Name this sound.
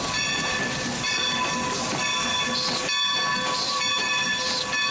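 steam locomotive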